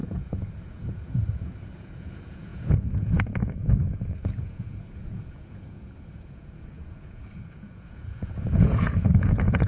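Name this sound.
wind and surf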